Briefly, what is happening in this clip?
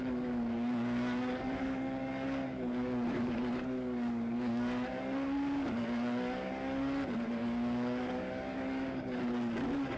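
Peugeot 207 S2000 rally car's naturally aspirated 2.0-litre four-cylinder engine, heard from inside the cockpit at full stage pace. The revs climb and drop over and over through quick gear changes.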